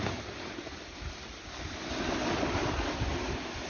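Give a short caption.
Snow hissing and scraping under a rider sliding down a ski slope, with wind buffeting the microphone.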